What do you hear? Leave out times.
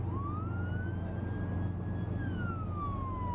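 Coast guard patrol boat siren wailing in a slow cycle, each wail rising quickly, holding.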